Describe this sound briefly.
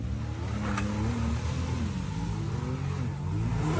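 UTV engine revving up and down, its pitch rising and falling repeatedly.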